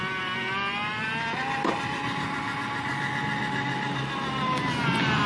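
Battery-powered tennis ball launcher (runs on four C-size batteries): its electric motor whines, the pitch sagging, then a sharp pop about one and a half seconds in as a ball is fired. Afterwards the motor spins back up, and its pitch begins to sag again near the end.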